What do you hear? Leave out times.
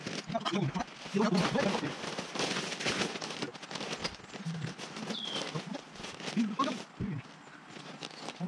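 Nylon tent fabric and a plastic tarp rustling and crinkling as a dome tent is unfolded and raised, with men's voices talking indistinctly.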